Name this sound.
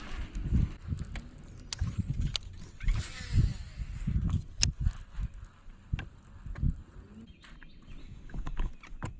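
trolling motor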